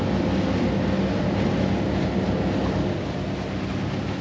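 Motorboat underway: the engine's steady drone under the rush of water along the hull and wind.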